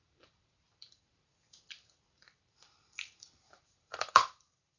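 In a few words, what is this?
chalk chewing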